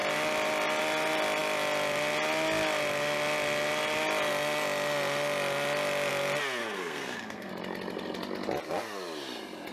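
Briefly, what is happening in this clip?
Gas chainsaw running at high revs, cutting into the cabin's wall logs.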